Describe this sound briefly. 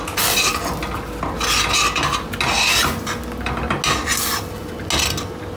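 Stirring and scraping in a stainless steel pot of boiling brown sugar syrup.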